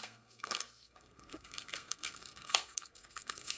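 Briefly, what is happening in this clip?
Packing tape pulled off its roll in irregular rasping strips and pressed around an axe head, with the tape crinkling as it is handled.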